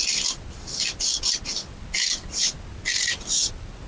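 Scissors cutting through a sheet of glossy magazine paper: faint, short snips, about a dozen over the few seconds.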